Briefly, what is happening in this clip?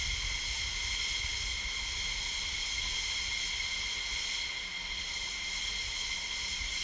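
F-16 jet engine idling with a steady high whine over a rumble.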